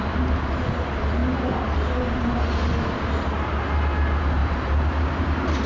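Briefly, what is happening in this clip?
Class 63 diesel-electric locomotive running as it approaches slowly, its diesel engine making a steady low drone.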